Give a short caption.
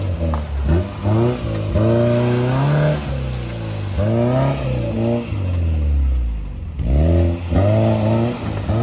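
Maruti Suzuki Gypsy's petrol engine revving up and down over and over.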